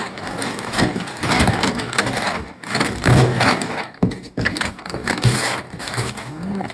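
Plastic bag wrapping crinkling and crackling as it is torn and pulled away from a cardboard box, in uneven bursts, loudest a little before halfway through.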